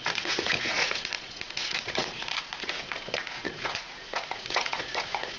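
Latex modelling balloon rubbing and squeaking under the fingers as a section is twisted off: a run of short, irregular squeaks and crinkles.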